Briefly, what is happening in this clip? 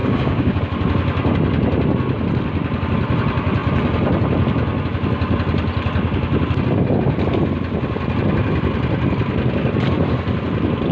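Outrigger fishing boat's engine running steadily under way, mixed with wind and choppy water splashing against the hull.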